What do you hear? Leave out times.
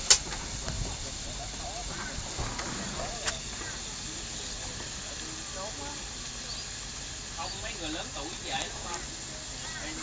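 Meat sizzling on a grill, a steady hiss.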